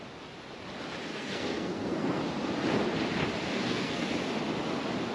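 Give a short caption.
North Sea surf breaking on a sand beach.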